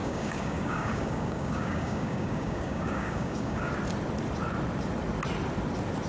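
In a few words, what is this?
animal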